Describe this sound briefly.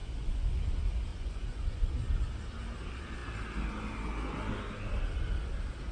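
Road traffic: a steady low rumble of vehicles.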